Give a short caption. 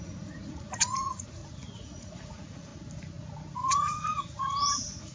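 Birds chirping and calling: scattered short whistled notes and quick upward chirps.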